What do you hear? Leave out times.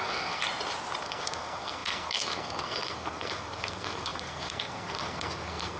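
A man biting and chewing raw habanero peppers: faint scattered crunches and wet mouth clicks.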